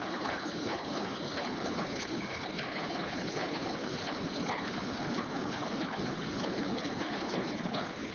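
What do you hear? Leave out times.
Bulldozer working.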